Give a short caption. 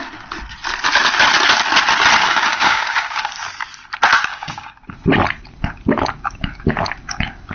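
Close-miked eating sounds: crunching and chewing with many short clicks.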